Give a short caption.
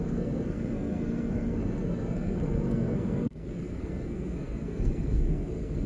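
A moving car heard from inside: a loud, steady low rumble of engine and tyres on the road.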